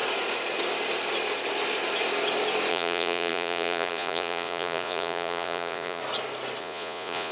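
ATV engine running steadily as it drives over a rutted dirt track, with scattered clicks and rattles from the machine, more of them in the second half.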